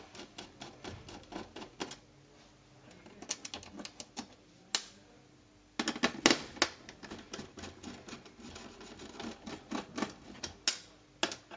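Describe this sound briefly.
Screwdriver turning out the screws that hold a TV's circuit board to its sheet-metal chassis: quick runs of clicks and scrapes of the tip in the screw heads and metal, in bursts with two pauses.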